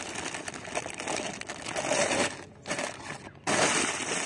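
A thin clear plastic bag crinkling and rustling as it is handled, in three stretches with brief pauses between them.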